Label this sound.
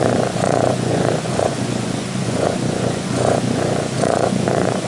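cat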